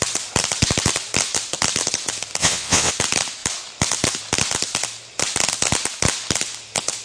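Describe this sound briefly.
Ground fountain fireworks spraying sparks, with a steady hiss and dense, rapid crackling throughout.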